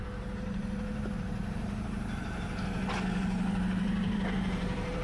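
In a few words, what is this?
truck engine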